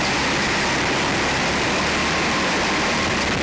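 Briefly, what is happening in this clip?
Go-kart engine running hard on track, heard from a camera mounted on the kart itself. The audio is loud and overdriven, and the engine note is buried in dense noise.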